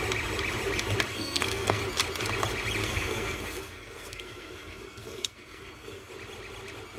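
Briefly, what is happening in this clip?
3D-printed PLA telescope parts handled and fitted together by hand: small plastic clicks and rubbing.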